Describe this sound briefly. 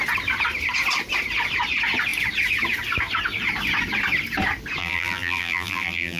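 A flock of young broiler chickens peeping and chirping continuously in a dense, high-pitched chorus.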